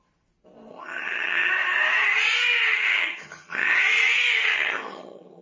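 Female cat caterwauling while being mated: two long, loud yowls, each rising and falling in pitch, with a short break between them, the second fading away as the pair breaks apart.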